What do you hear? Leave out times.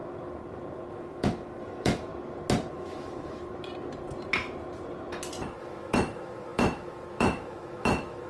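Hand hammer striking a red-hot mild steel bar on a steel anvil, forging tong jaws.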